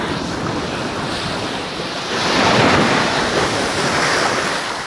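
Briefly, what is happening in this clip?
Small sea waves washing onto a sandy beach, mixed with wind rumbling on the microphone.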